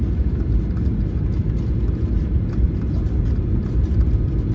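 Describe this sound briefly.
Steady low rumble of cabin noise inside a Boeing 737-800 airliner.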